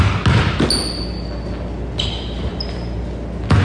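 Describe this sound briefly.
Basketballs bouncing on a hardwood gym floor in irregular dribbles, shots and catches, the hits echoing in the hall, with short high squeaks from sneakers on the court in between.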